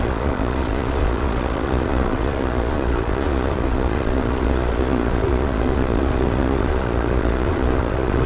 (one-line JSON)
{"title": "R. Ipanema - Mooca, São Paulo - SP, 03164-200, Brasil - CAPTAÇÃO APS UAM 2019 - INTERNA/EXTERNA", "date": "2019-05-01 15:00:00", "description": "Captação de áudio interna para cena. Trabalho APS - Disciplina Captação e edição de áudio 2019/1", "latitude": "-23.55", "longitude": "-46.61", "altitude": "740", "timezone": "America/Sao_Paulo"}